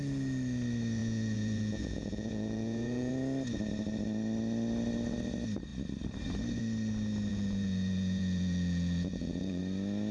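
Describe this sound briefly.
BMW S1000RR sportbike's inline-four engine through an SC-Project exhaust. The revs fall away as the bike slows into corners and climb again as it accelerates out, several times over, with sudden steps in pitch at the gear changes.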